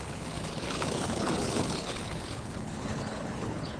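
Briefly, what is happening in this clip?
Outdoor ambience.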